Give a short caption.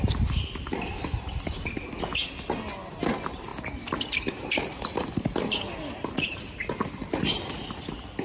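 Singles tennis on a hard court.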